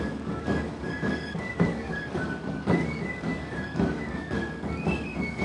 Allauch, France - Fete de la Saint Eloi sortie église
Sortie de la messe pour la Saint Eloi à Allauch
Exit of the Mass for the Saint Eloi in Allauch
26 June 2016, 11:23